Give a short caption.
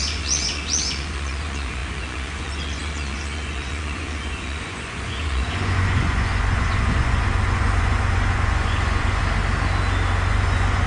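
Diesel railcar engine running with a steady low hum that steps up and down in level a few times.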